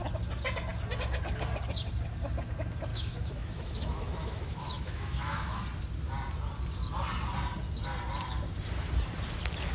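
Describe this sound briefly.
Domestic fowl clucking and calling off and on over a low steady rumble.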